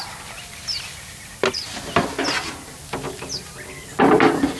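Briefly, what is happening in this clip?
Camp gear being handled and packed: a scatter of knocks, clicks and rustles, with small birds chirping faintly in the background.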